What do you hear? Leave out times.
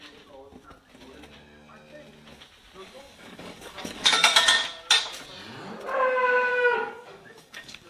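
Cattle mooing.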